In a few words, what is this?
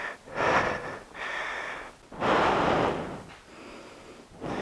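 breathing, scooter engine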